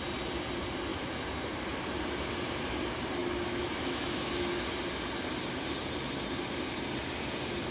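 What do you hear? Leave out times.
Jet airliners taxiing with their turbofans at idle. First a Thai Airways Airbus A350 rolls past.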